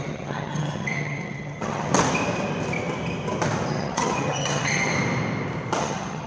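Badminton rackets striking a shuttlecock in a doubles rally: several sharp hits about a second apart, the loudest about two and five and a half seconds in. Court shoes squeak briefly on the floor between the hits.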